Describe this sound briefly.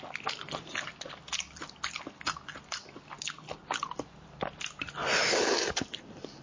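Close-miked biting and chewing of raw lobster: many small wet clicks and crunches of shell and flesh, with a few longer, louder wet noises from the mouth.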